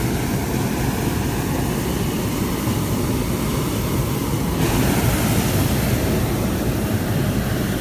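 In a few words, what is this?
balloon burner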